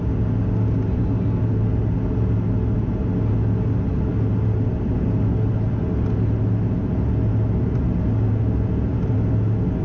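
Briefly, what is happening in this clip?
Steady cabin drone of a Bombardier CRJ-200 in flight, its rear-mounted GE CF34 turbofans and the airflow making a constant low hum with faint steady tones over it.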